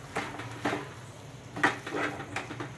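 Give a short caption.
Wooden spatula scraping and knocking against the pan while stirring a thick grated-potato filling, in irregular groups of quick strokes.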